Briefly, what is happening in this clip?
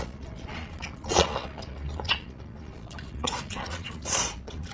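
Close-up eating sounds of wide flat noodles in soup: chewing and biting, with frequent short, wet mouth clicks and smacks at an uneven pace.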